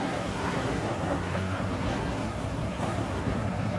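Wind buffeting the microphone over the steady wash of choppy water, with a faint low engine hum underneath.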